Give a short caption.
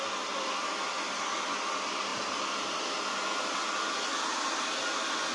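Small handheld hair dryer running steadily, a constant rush of air with a steady motor hum, blowing over a wet dog's coat.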